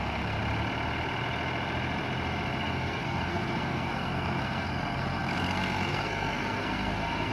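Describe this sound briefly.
New Holland Fiat 480 tractor's three-cylinder diesel engine idling.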